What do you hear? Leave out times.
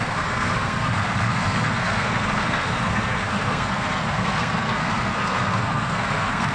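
A 12-inch gauge 0-4-2 tank steam locomotive running along the track, a steady rumble and hiss.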